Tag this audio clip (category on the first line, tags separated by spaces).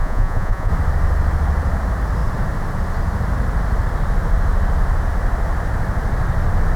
Soundscapes > Nature
raspberry-pi phenological-recording alice-holt-forest natural-soundscape soundscape meadow field-recording nature